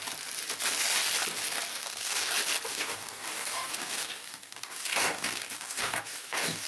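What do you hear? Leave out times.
Plastic mail bag and bubble wrap crinkling in irregular bursts as hands pull at the packaging.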